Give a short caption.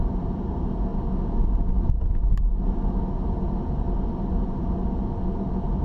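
Car engine and tyre noise heard from inside the cabin while driving.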